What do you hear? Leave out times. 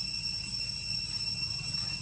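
Steady, unbroken high-pitched drone of forest insects, several constant whining tones at once, over a low rumble.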